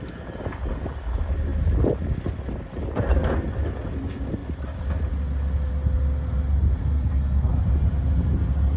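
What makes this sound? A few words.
excavator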